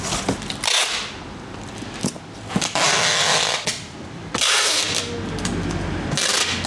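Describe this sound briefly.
Cardboard box packing: handling knocks and rustles of the carton and bubble wrap, and packing tape pulled off a handheld tape gun in loud tearing screeches.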